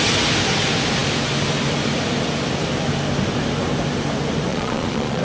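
A train releasing compressed air: a sudden, loud hiss that fades slowly, over the murmur of a station crowd.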